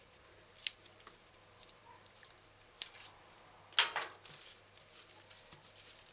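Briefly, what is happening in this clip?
Scallion being cleaned by hand: scattered short snips, tears and rustles as dying outer leaves are peeled off and the ends trimmed.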